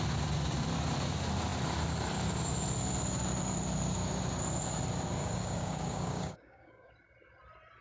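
Forge air blower running steadily, feeding air into the charcoal fire: a loud rushing whirr with a low hum and a high whine. It cuts off abruptly about two-thirds of the way through.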